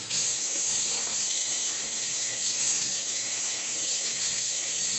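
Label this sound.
water tap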